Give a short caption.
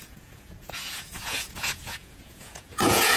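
Metal icing spatula scraping as it spreads whipped cream around a sponge cake.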